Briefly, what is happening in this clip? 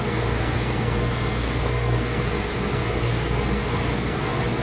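Steady hum of running sludge-dewatering plant machinery: a low drone with a few steady tones over an even mechanical noise.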